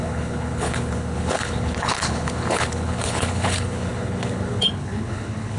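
Microwave oven running with a compact fluorescent bulb inside, a steady hum under scattered sharp clicks and crackles.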